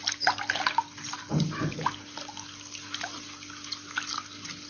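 Water being stirred with a silicone spatula in a glass bowl: a light splashing with many small clicks as the spatula touches the glass. There is a brief low murmur about one and a half seconds in.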